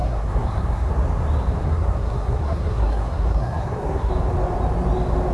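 Outdoor park ambience: a steady low rumble of wind on the microphone or distant traffic, with a small bird repeating a short high call about once a second. A faint steady hum, as of a distant vehicle or train, comes in about halfway.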